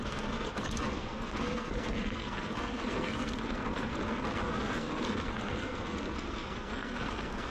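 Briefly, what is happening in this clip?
Wind buffeting a GoPro action camera's microphone as a mountain bike rolls fast over loose dirt and rock, with tyre noise and sharp rattles and knocks from the bike over bumps.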